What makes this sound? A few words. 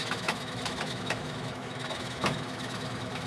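file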